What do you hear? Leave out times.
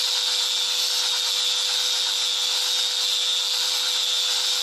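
Angle grinder running steadily at full speed as it grinds a concrete floor to remove the cement laitance, a constant high motor whine over the grinding noise.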